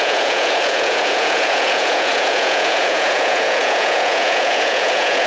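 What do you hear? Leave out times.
Steel ball-bearing wheels of a carrinho de rolimã (ball-bearing cart) rattling and rumbling steadily on asphalt as it rolls at speed.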